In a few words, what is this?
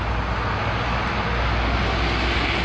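vehicle engine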